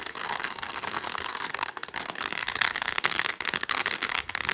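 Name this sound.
firecracker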